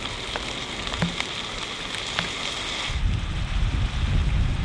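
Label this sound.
wind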